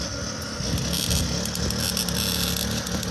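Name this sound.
welder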